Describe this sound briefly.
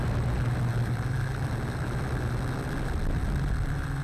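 Six motors and propellers of a Tarot Y550 hexacopter in flight, heard from a camera on the airframe: a steady low hum that wavers slightly in pitch, under a rushing hiss of air.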